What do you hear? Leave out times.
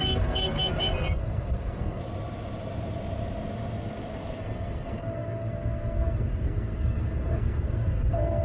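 A long convoy of farm tractors passing close by, their diesel engines running steadily, with horns honking.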